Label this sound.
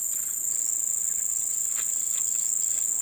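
insects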